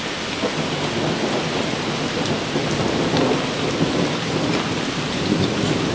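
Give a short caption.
Steady rain falling on leaves and a puddle, with scattered drop taps.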